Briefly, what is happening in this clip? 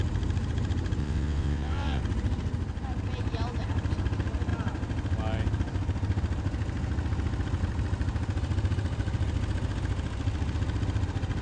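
ATV engine running steadily while being ridden along a dirt trail, with wind rumbling heavily on the microphone.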